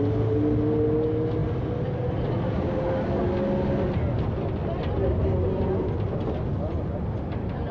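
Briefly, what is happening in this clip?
City bus engine and drivetrain heard from inside the crowded passenger cabin: a loud, steady low rumble with a whine that climbs in pitch as the bus gathers speed.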